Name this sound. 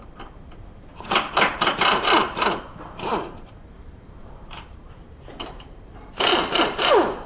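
power tool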